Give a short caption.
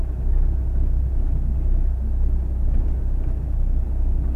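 A motor vehicle's engine and road rumble heard from inside the cab while driving.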